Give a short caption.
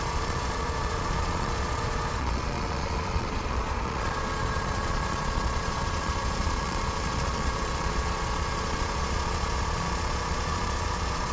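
Yamaha FZ-07 motorcycle's parallel-twin engine running under way at a steady, slowly climbing note.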